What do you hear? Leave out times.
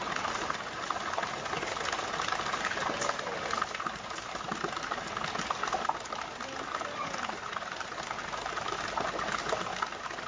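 Steady rush of fountain water, with faint voices in the background.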